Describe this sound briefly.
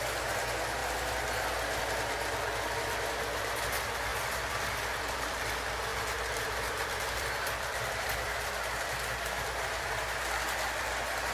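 Model diesel locomotive running steadily on the layout's track, a continuous whir of motor and wheels on rail with a few faint clicks.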